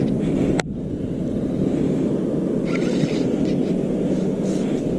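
Wind buffeting the camera microphone: a steady low rumble, cut off abruptly about a second in and resuming at once.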